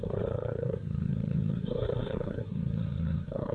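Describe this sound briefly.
A mother cat purring steadily while her newborn kittens nurse.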